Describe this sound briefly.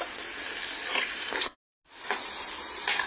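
Banana dough balls deep-frying in hot oil in an iron wok: a faint, steady sizzle with a few sharp clicks and pops.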